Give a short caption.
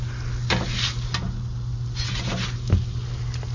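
Handling noise: a few light scrapes and sharp knocks over a steady low hum.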